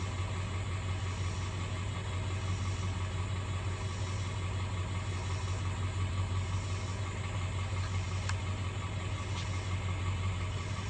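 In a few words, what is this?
irrigation motor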